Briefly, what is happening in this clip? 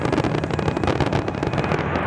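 Aerial fireworks shells bursting in a dense barrage: a rapid, continuous crackle of many cracks and bangs.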